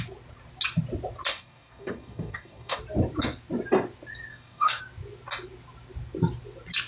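Close-miked eating sounds of chicken and rice being chewed: sharp, wet mouth clicks and smacks, irregularly spaced about half a second to a second apart, with softer low chewing thuds between.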